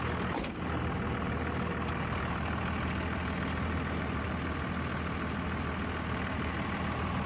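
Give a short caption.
A 2001 Dodge Ram's 24-valve Cummins turbo diesel idling steadily.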